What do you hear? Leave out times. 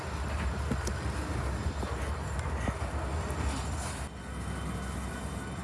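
A freight train's covered hopper cars rolling slowly past on steel wheels, with a steady rumble and a few light clicks and knocks from the running gear.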